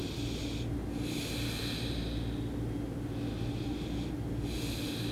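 A woman breathing audibly and evenly while resting, close to the microphone, about five in- and out-breaths each roughly a second long. A steady low hum runs underneath.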